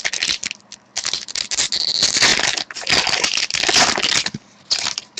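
Foil wrapper of a hockey trading-card pack crinkling and tearing as it is handled and opened, in three bursts of crackling, dying away about a second before the end.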